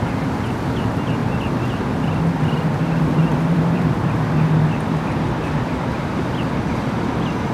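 Tugboat diesel engines droning low and steady as the tugs pass, loudest a few seconds in, over a wash of wind and water noise. Short high chirps repeat throughout.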